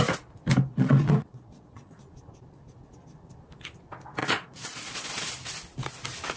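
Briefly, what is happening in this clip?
Clear plastic refrigerator storage bins being handled: a string of irregular taps, knocks and thunks as fruit is set into them and the bins and their lids are moved about on a wooden countertop.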